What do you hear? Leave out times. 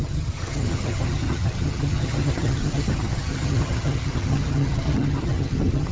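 Kintetsu electric train passing close by: wheels rumbling on the rails with a run of rhythmic clatter over the rail joints.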